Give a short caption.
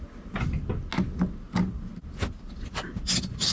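Ratcheting clicks as a shock's top mounting screw is tightened on an RC buggy's shock tower.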